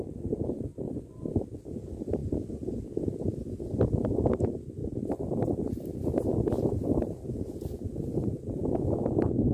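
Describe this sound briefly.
Gusty wind buffeting the microphone.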